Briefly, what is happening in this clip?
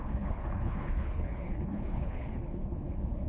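Steady low engine and road rumble inside a truck cab while driving, with a voice talking over it at intervals.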